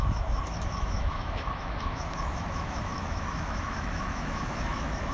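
Crickets chirping in a steady, evenly spaced rhythm over a low rumble.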